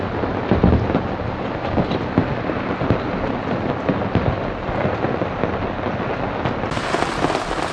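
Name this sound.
rain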